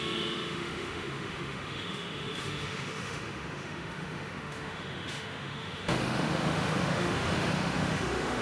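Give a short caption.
Street ambience of light road traffic, with vehicle engines running and passing, in several takes that change abruptly at the cuts.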